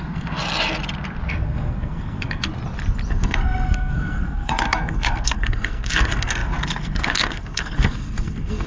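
Steel bolts and nuts being fitted by hand into an aluminium antenna mounting plate on the mast: scattered sharp metallic clicks and clinks, with a brief ring about four seconds in, over a low wind rumble.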